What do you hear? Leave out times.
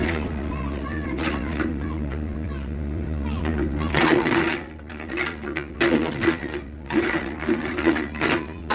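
Mini excavator's diesel engine running steadily under hydraulic load as its bucket digs, with repeated sharp knocks and scrapes of the steel bucket against broken concrete, rock and soil.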